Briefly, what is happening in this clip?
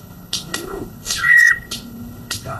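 White-rumped shama singing: a varied string of clear whistles and slurred, gliding notes broken by sharp clicking chips.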